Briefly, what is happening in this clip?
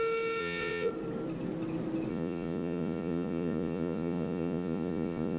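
Rake of coaches hauled by a Class 12 diesel shunter rolling slowly past, a steady rumble of engine and wheels that grows gradually louder.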